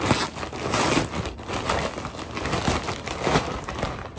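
Thin clear plastic garment bag crinkling and rustling in a run of irregular crackles as a puffer jacket is pulled out of it.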